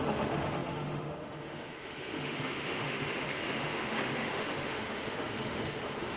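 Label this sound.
car engine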